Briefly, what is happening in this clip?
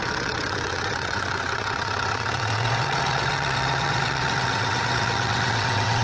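Cummins KTTA19-C 19-litre inline-six twin-turbo diesel engine, out of its machine and being test-run after repair, idling steadily.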